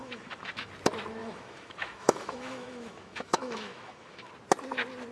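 Tennis rally: a racquet strikes the ball about every second and a quarter, five strikes in all, with fainter ball bounces on the clay between. A player gives a short grunt just after most of the strikes.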